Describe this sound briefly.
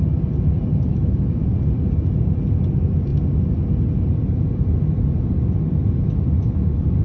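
Steady low rumble of an airliner cabin in flight, heard from a window seat over the wing: jet engine and airflow noise, with a faint steady whine above it.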